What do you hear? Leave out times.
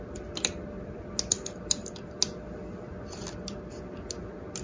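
Irregular sharp little clicks and ticks, some in quick clusters, of needle-nose pliers and a metal tool catching and snapping against a diecast model truck's rear chassis while working a small, stubborn suspension spring out.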